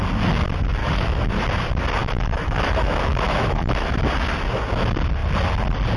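Lava explosions where Kilauea's Pu'u 'O'o lava flow meets the sea: a loud, continuous roar, laced with dense crackling and sharp bangs, with heavy rumble on the microphone.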